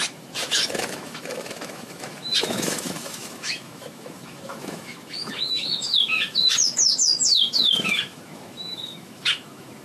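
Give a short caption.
A 13-day-old large-billed seed finch (twatwa) fledgling fluttering and flapping about an aviary in short, separate flurries of wingbeats.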